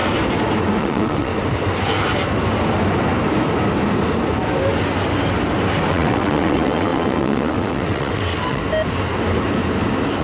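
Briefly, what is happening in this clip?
Amtrak Auto Train Superliner bilevel passenger cars rolling past close by: a steady, loud rumble and rattle of steel wheels on the rails.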